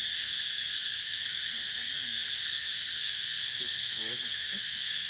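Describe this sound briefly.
Continuous insect chorus: a steady, unbroken high-pitched buzzing drone that holds the same level throughout.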